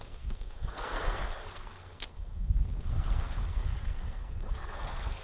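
Wind buffeting the microphone in a steady low rumble, with small waves lapping at a pebble shoreline in soft swells. A single sharp click about two seconds in.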